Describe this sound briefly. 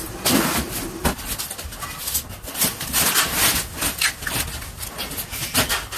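Light clicks and knocks of plastic ceiling-fan housing parts being handled and fitted together, with a screwdriver on small screws.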